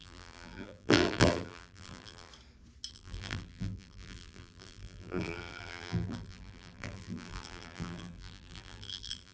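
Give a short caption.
Hands working at a copper tub-spout pipe stub in a tiled wall: irregular rubbing and scraping with scattered knocks.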